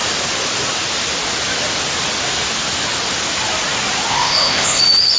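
Looking Glass Falls, a waterfall, pouring steadily: an even rush of falling water. A few high, squeaky calls cut in near the end.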